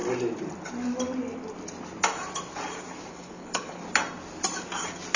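Metal ladle stirring a thin curry gravy in a metal pot, with several sharp clinks of the ladle against the pot's side.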